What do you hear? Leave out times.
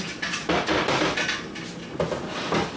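Pots and cooking utensils clattering at the stove.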